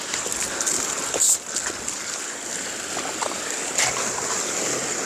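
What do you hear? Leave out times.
Sea water washing against rocks, a steady hiss of surf.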